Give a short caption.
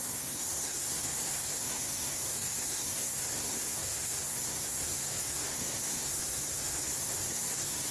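Massed chatter of a huge bat colony roosting in a cave, blending into a steady high-pitched hiss that does not change.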